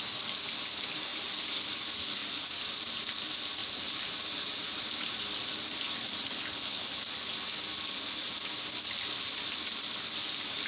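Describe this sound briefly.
Garden hose spray hitting a gas grill's lid and control panel, with water streaming and dripping off the metal: a steady hiss of falling water.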